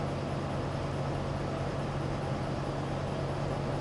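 A steady mechanical drone with a constant low hum, unchanging throughout.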